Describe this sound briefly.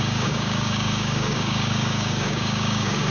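Kärcher electric pressure washer running steadily, driving an MTM foam cannon.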